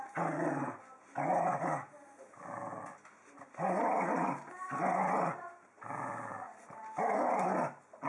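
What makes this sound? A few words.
dog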